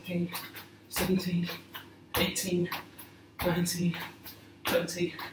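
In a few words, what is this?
jumping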